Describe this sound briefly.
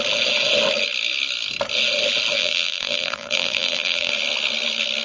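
Ride noise from a camera mounted on a BMX bike's stem: the bike rattling and scraping as it rides dirt jumps.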